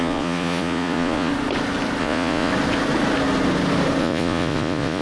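Low, steady engine drone of an approaching four-wheel-drive tour truck, slowly growing louder, with a deeper note joining in about halfway through.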